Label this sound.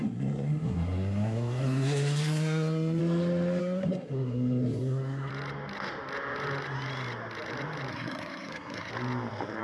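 rally car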